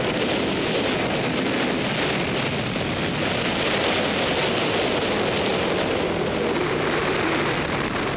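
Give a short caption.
Honda CBR954RR's inline-four engine running at track speed, heard onboard through heavy wind noise on the microphone.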